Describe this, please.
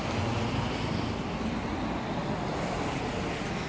Sound effects > Vehicles
Cars accelerating 24
car, drive, engine, hervanta, road, tampere